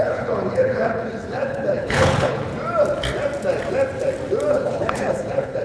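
A person talking over the soft hoofbeats of a horse cantering on sand arena footing, with a short burst of noise about two seconds in.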